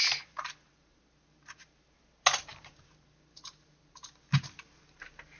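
Computer keyboard typing and mouse clicks while a search is entered: faint, scattered single clicks, a few each second, with two louder ones about halfway through and two-thirds of the way in.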